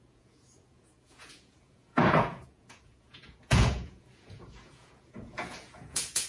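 Two heavy thumps about a second and a half apart, then near the end a gas range burner's igniter clicking rapidly, about five clicks a second, as the burner is being lit.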